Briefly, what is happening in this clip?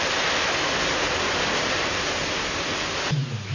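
Diesel engine of a concrete mixer truck running and growing louder as the truck manoeuvres into position.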